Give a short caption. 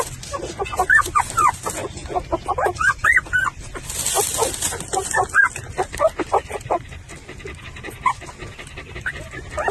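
Newborn puppies squeaking and whimpering faintly while nursing, in short high squeaks that come in scattered clusters.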